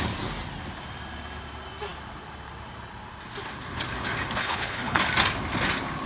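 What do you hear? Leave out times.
Garbage truck's automated side-loader arm gripping, lifting and dumping wheeled recycling carts and setting them down, with the truck's diesel engine running and several sharp knocks and bangs of plastic carts against the arm and hopper.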